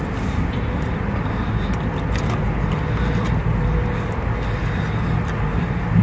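A person eating: a fork clicking at the mouth and quiet chewing, over a steady low vehicle rumble heard from inside a car. A short low thump comes about six seconds in.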